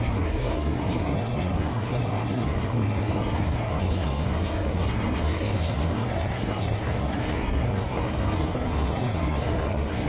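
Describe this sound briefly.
A large flock of blackbirds calling all at once: a dense, continuous chatter of short squeaky chirps and whistles, over a steady low rumble of traffic.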